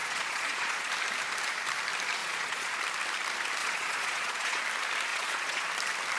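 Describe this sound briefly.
Audience applause.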